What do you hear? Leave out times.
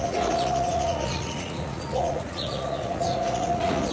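A dove cooing.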